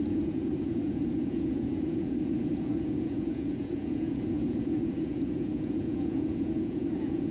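Jet airliner taxiing, heard inside the cabin by the window: a steady, loud rumbling hum of the engines and airflow with no change in power.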